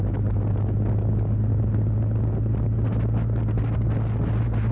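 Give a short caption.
Kawasaki VN750 Vulcan V-twin motorcycle engine running steadily at cruising speed, a constant low hum, with wind rushing over the microphone.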